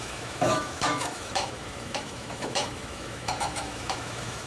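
Chef's knife knocking and scraping against the bottom of a stainless steel frying pan as it chops peeled plum tomatoes in the sauce. The knocks are irregular, about one every half second, over a soft steady sizzle of the sauce.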